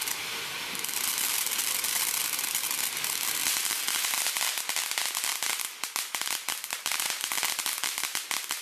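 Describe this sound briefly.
TNT 'Broadway Show' ground fountain firework spraying sparks.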